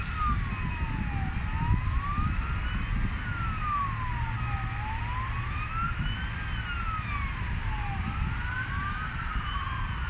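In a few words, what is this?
ambulance siren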